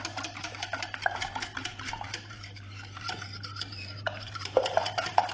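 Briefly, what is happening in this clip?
Wire whisk beating raw eggs in a glass bowl: rapid, steady clicking of the wires against the bowl.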